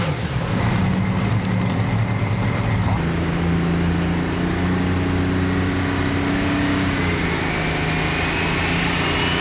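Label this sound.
pulling tractor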